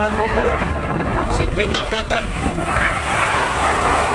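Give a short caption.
Wind rushing over the microphone with the steady low rumble of the moving vehicle that carries it.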